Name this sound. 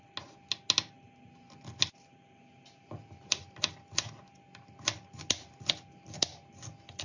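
knife chopping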